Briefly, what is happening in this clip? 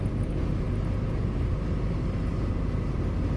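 Steady road noise from tyres and engine, heard from inside a car's cabin while it drives along a highway.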